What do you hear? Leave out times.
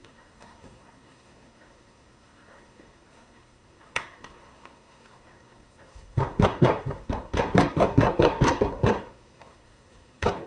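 Claw hammer lightly tapping 3D-printed PLA parts together through a folded paper towel: one single knock.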